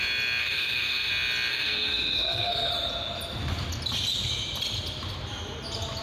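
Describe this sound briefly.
Basketball dribbling and bouncing on a hardwood gym floor amid players' voices, echoing in a large gym.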